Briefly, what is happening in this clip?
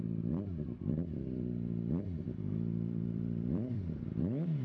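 Kawasaki ZX-6R inline-four sport bike engine with an Akrapovic exhaust idling and revved in about seven quick throttle blips, each rising and falling back to idle.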